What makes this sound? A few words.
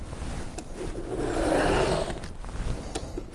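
utility knife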